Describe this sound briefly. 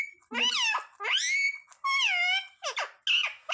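Indian ringneck parakeet chattering.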